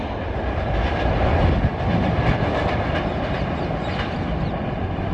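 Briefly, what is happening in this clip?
Passenger coaches of an express train running past at speed, a loud steady rush with wheels clattering over the rail joints.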